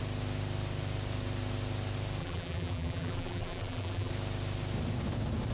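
Steady hiss with a low, even hum underneath, the background noise of an old soundtrack. About four and a half seconds in, a louder, uneven low rumble comes in.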